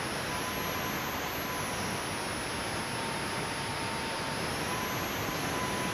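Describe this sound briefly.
Home-built kerosene turbojet engine running hard on a test stand: a loud jet roar with a high turbine whine that steps up in pitch a few times.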